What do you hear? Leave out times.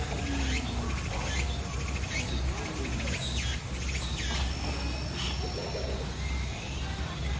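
Insects trilling.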